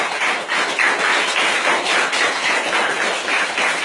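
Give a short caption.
Applause from a class of schoolchildren: many hands clapping quickly and continuously.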